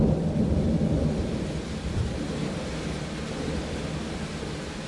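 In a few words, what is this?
thunder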